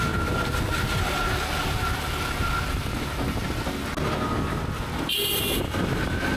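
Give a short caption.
Steady rush of wind, engine and tyre noise from riding pillion on a motorbike taxi through traffic on a rain-wet road.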